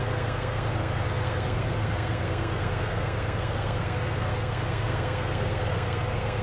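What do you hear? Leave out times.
Ship's engine-room machinery running, a loud steady low hum.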